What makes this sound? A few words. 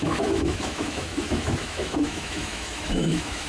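water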